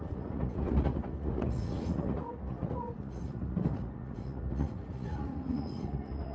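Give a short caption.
Running noise inside a passenger train car.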